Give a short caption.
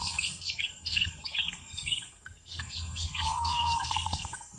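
Yellow bittern chicks begging at the nest with a fast, steady run of high chirps.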